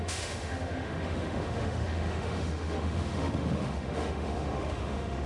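Union Pacific diesel freight locomotives passing close by, their engines running with a steady low drone, then covered hopper cars rolling past. A short burst of hiss comes about half a second in.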